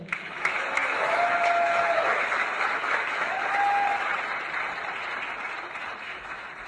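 An auditorium audience breaks into loud applause about half a second in, with a couple of held cheering shouts over it. The applause then slowly dies away.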